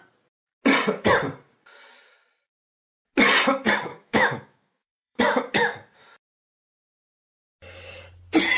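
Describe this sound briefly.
A person coughing over and over, in short fits of several coughs each. There are about a dozen fits, with brief silences between them.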